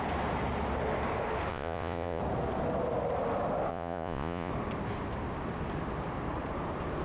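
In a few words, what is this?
traffic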